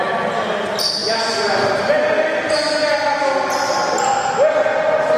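Echoing sports-hall sound of a basketball game: players' voices and a basketball bouncing on a wooden court.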